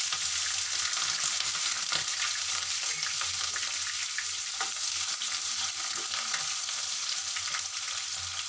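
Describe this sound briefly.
Raw chicken pieces sizzling loudly in hot oil in a nonstick kadai, stirred with a spatula, with faint clicks of the spatula in the pan.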